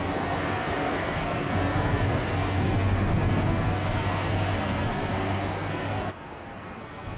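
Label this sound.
jet engine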